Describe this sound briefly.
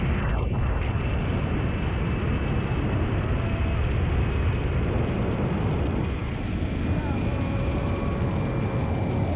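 Rushing wind buffeting a GoPro microphone during a fast tandem zipline ride. Under it a thin, steady high whine, the trolley pulleys running along the steel cable, slowly falls in pitch.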